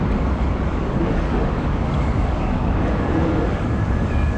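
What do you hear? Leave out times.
Steady city street ambience, mostly a low traffic rumble.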